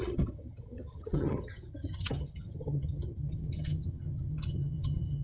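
Inside a car creeping forward in slow traffic: scattered light ticks and soft low sounds, then a steady low rumble of the car sets in about two and a half seconds in.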